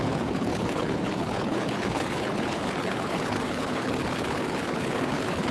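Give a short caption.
Can-Am Spyder three-wheeled motorcycle running at road speed, its engine note shifting in pitch now and then with the throttle, under heavy wind noise on the microphone.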